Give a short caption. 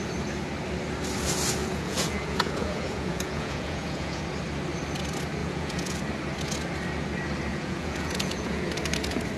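Small kitchen knife ticking against an onion and dry onion skin rustling as the onion is peeled and sliced by hand.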